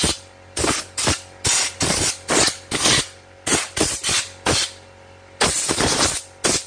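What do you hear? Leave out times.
Compressed-air blow gun firing short, loud blasts to blow dirt out of an opened embroidery machine's mechanism.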